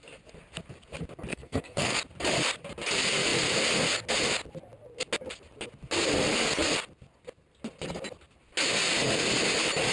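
Handheld corded power saw run in five bursts of about half a second to a second and a half, cutting into a window frame, with quieter knocks between the bursts.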